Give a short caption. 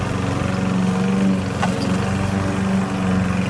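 Husqvarna rotary lawn mower's small petrol engine running at a steady speed as the mower moves over the grass.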